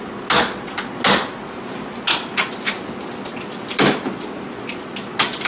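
A knife working at a plastic packing strap on a cardboard box: irregular sharp clicks and snaps, the loudest about half a second, a second and a quarter and four seconds in, and a quick cluster near the end. The knife is too dull to cut the strap.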